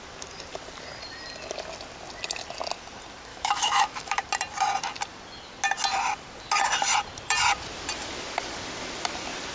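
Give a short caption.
Tomato sauce sizzling in a metal mess tin over a campfire while it is stirred, with scattered small clicks.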